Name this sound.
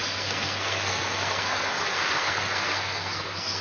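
sea waves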